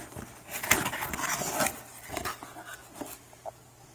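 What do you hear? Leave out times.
Cardboard product box being opened by hand.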